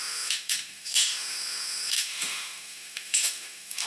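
Several sharp clicks and clacks of small metal hand tools being handled and set down on a workbench cutting mat, the last ones near the end as a pair of side cutters is laid down.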